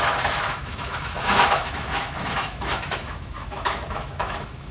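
Cats eating dry kibble from bowls close by: irregular crunching and small clicks of food against the bowls, loudest about one and a half seconds in.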